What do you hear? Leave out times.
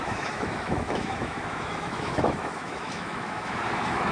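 Road noise from heavy trucks, with wind on the microphone.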